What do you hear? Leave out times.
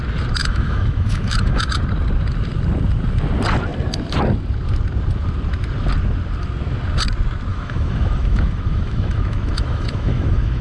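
Steady low wind rumble on the microphone and tyre noise from a bicycle rolling along a paved path, with scattered sharp clicks and ticks.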